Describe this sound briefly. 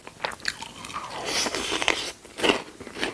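Close-miked eating sounds: irregular crisp crunching bites and chewing.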